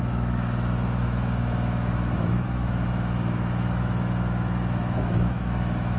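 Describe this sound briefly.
Diesel engines of a volumetric concrete mixer truck and a concrete pump truck running steadily while concrete is mixed and pumped, a continuous low hum.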